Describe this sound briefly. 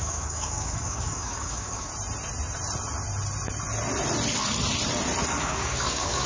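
Shower spray running onto a pair of boots and splashing on the shower floor.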